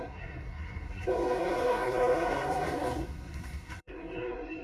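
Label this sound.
train horn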